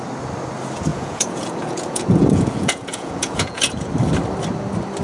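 Metal pump lid band clamp clicking and clinking against the plastic strainer lid as it is fitted around the lid, with a louder scraping thud about two seconds in.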